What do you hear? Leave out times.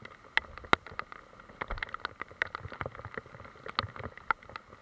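Rain in woodland: a steady hiss with many irregular sharp drop taps close to the microphone.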